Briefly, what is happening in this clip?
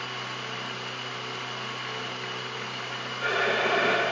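Logan lathe running with a steady hum.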